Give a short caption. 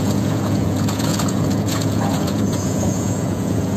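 Sany SR150C hydraulic piling rig's diesel engine running steadily as its core barrel lifts off a column of mud and rock core. Scattered cracks and crunches come from the mud breaking away.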